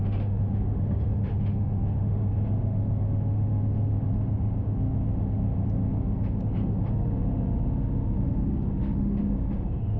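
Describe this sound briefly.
City bus engine and drivetrain running while the bus drives along, heard inside the passenger cabin, with a steady low hum whose note shifts a few times. Frequent light clicks and rattles sound over it.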